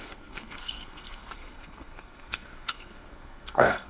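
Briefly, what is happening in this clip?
A man slurping ramen noodles and broth from a bowl held to his mouth.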